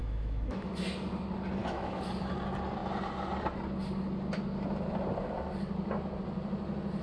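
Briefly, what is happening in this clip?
Tow truck engine running steadily, its pitch and level shifting abruptly several times, with scattered metal clanks and knocks as the wheel-lift gear is set under a car's front wheel.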